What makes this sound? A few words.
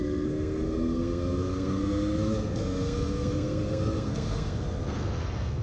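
motorcycle engine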